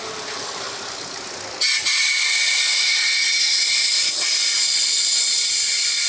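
Compressed air hissing into a homemade pressurised fluid feeder that pushes fresh automatic transmission fluid into the gearbox, over a running engine. The hiss starts suddenly about one and a half seconds in and then holds steady, with a thin steady whistle in it.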